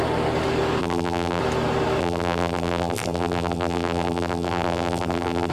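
Pelonis utility space heater running on its 1300-watt heat setting, its fan giving a steady low hum. Two brief clicks, one just after the start and one about three seconds in.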